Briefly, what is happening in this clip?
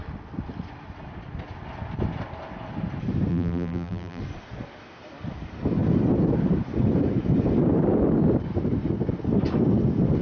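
Construction-site noise.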